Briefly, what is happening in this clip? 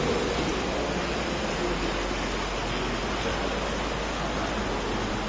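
Steady rush of falling water.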